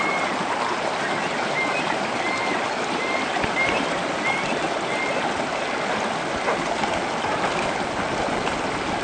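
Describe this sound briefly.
Steady rush of flowing river water.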